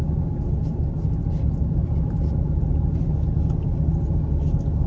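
Steady low hum inside a car cabin, with a few faint small clicks.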